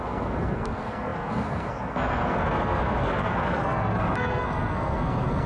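Steady road traffic noise, a low rumble that grows louder about one and a half seconds in, with a brief pitched tone about four seconds in.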